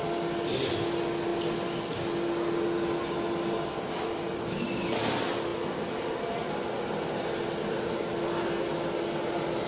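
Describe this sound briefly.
CNC router spindle running and its bit cutting shallow grooves into a board: a steady high-pitched whine and hiss over a low hum.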